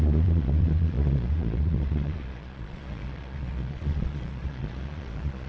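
Wind buffeting the microphone: a loud, gusty low rumble that eases off about halfway through.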